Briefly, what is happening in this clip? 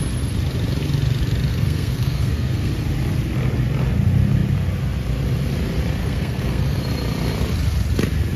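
Street traffic in the rain: motor vehicles and motorcycles running and passing, a continuous low rumble over a steady hiss.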